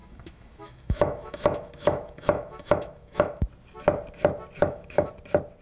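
Chef's knife slicing garlic cloves on an end-grain wooden cutting board: a steady run of sharp knocks on the wood, about two and a half a second, starting about a second in after a brief scuffle as the cloves are set on the board.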